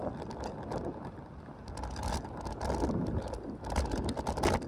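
Wind rumbling and buffeting on the microphone with road and traffic noise, recorded while riding a fixed-gear bicycle.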